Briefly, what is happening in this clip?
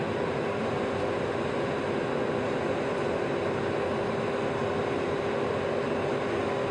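Concrete mixer truck's diesel engine running steadily while its drum turns and discharges down the chute, a loud unbroken drone with a constant hum. A few faint clicks of hand tools sound through it.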